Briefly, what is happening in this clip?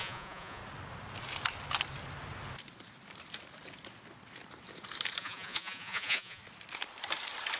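Dry dead branches and twigs cracking and crunching in irregular snaps as wood is gathered.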